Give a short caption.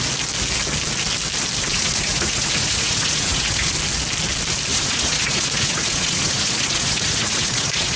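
Steady spring rain falling, a continuous hiss full of fine drop ticks.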